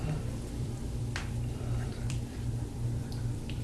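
A few small, sharp clicks as the wrist and hand are manipulated, the clearest about one and a half seconds in and fainter ones later, over a steady low hum.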